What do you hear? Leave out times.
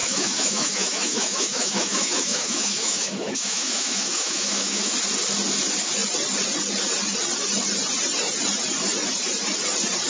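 High-pressure cleaning spray gun blasting a metal grill grate.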